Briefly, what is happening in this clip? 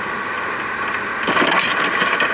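Common kestrel landing and flapping at the edge of a nest box, its claws and wings knocking and scraping against the box in short clattering bursts.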